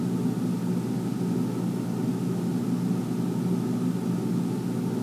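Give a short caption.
A steady low hum with a faint hiss, unchanging throughout.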